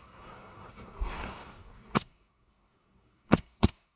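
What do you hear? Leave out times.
Airsoft replica firing single shots: four sharp cracks.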